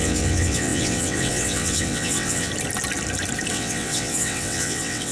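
Aquarium water bubbling and trickling, with many small pops and drips. A low hum underneath stops about half a second in.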